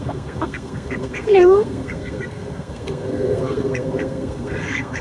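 Mallard ducks quacking in short, scattered calls, with one louder call that dips and rises in pitch about one and a half seconds in.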